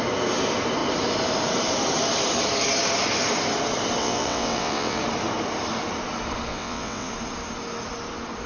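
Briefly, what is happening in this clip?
A JR West 700 series Rail Star shinkansen pulls out past the platform, accelerating.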